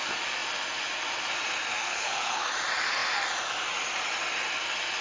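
Handheld propane torch flame hissing steadily, swelling slightly about halfway through, as it heats the reservoir of an oxalic acid vaporizer pipe to melt the acid.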